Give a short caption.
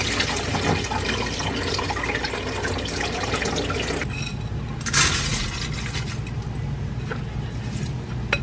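Kitchen tap water running into a glass bowl while brown rice is washed by hand, the water swishing.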